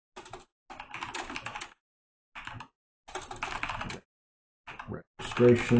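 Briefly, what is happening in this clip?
Typing on a computer keyboard in short runs of keystrokes with dead silence between them.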